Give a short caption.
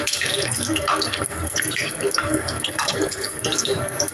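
A breaded bread piece frying in hot oil in a pan, sizzling steadily with many small crackling pops, while a wire-mesh strainer works in the oil.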